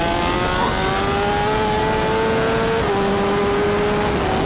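A BMW M1000RR's inline-four engine, breathing through a full titanium Akrapovic/SC Project exhaust, pulls hard under throttle. Its note climbs steadily, then steps down about three seconds in at an upshift and holds there.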